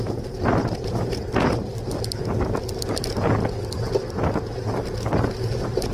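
Bicycle riding along a road, picked up by a camera mounted on the bike: wind on the microphone and rolling tyre noise, with a dull knock about once a second.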